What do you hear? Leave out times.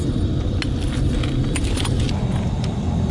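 A steady low rumble, with a few sharp metallic clicks and taps as a steel spoon works the hardening lava in a small cast-iron crucible.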